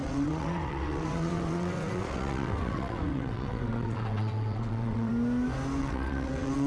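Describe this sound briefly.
BMW E46 M3's 3.2-litre S54 straight-six, heard from inside the cabin on a track lap. Its pitch climbs under acceleration and falls away under braking and at gear changes, several times over.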